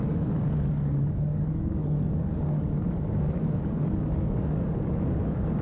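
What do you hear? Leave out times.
Off-road racing buggy's engine heard from inside the car at sustained speed on a dirt track, with constant rumble from the tyres and chassis.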